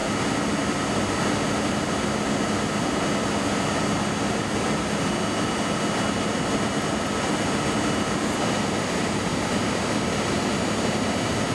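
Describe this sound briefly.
Budd R32 subway train running on elevated track, heard from inside the front car.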